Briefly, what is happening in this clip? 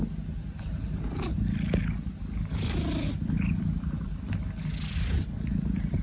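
A long-haired, flat-faced cat purring softly and steadily close to the microphone.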